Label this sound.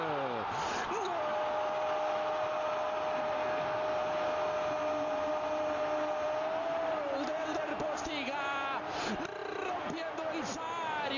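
commentator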